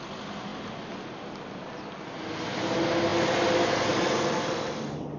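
City street traffic noise, with a passing motor vehicle swelling louder in the middle and then cutting off abruptly about five seconds in.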